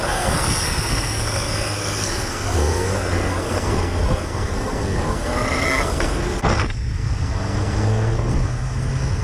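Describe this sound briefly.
Wind rumbling on the microphone of an action camera on a moving rider in road traffic.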